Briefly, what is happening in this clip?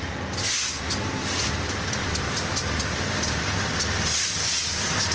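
BNSF diesel freight locomotives running toward and past, a steady low engine rumble under rising wheel-and-rail hiss with scattered clicks.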